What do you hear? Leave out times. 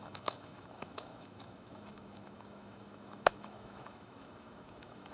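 A few sharp clicks and ticks over a quiet background.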